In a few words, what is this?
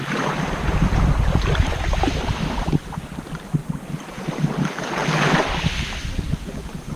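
sea waves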